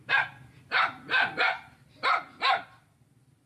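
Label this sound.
dog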